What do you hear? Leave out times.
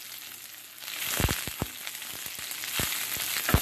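Garlic and onion sizzling in a stainless steel skillet. A spoon stirs them and now and then clicks and scrapes against the pan.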